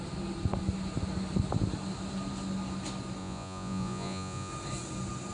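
Comeng electric multiple-unit train arriving at a platform, its carriages running past close by with a steady hum. A few sharp knocks come about a half and one and a half seconds in.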